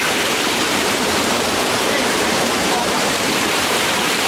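Small creek waterfall spilling over rock ledges, heard close up: a loud, steady rush of splashing water.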